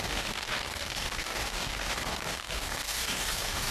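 Rain falling on a tent's fabric, heard from inside the tent, with many separate drops ticking on the fly over a steady hiss.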